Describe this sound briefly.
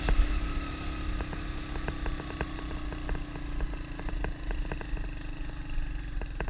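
Motorbike engine running while riding over a rough dirt road, with clatter and knocks from the bumpy surface.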